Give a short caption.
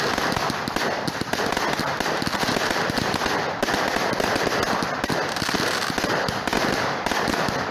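Fireworks going off in a dense barrage: continuous rapid bangs and crackling, loud throughout.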